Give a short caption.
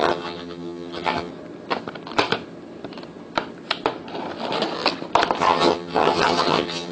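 Close handling noise of fingers on and around the recording phone: irregular clicking, tapping and rustling, in quick uneven runs.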